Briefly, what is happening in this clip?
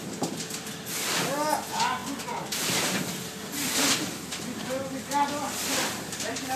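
Muffled voices of firefighters talking through breathing-apparatus face masks, broken by irregular short hisses and knocks, with a faint steady tone underneath.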